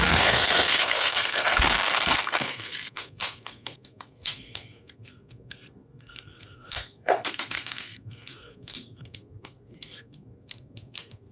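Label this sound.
Lego bricks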